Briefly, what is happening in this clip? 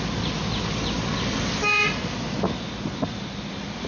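Microbus engine and road noise heard from inside the cab while driving.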